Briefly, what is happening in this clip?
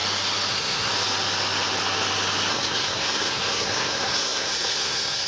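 Freight train of tank wagons rolling past, a steady rushing rumble of wheels on rails under a low hum.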